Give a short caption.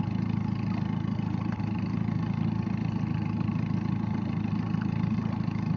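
A small boat's outboard motor idling steadily, an even, unchanging engine hum.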